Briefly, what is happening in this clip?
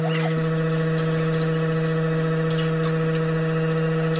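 A steady electrical hum of several even tones throughout, with occasional clinks of a pan lid and utensil at the stove.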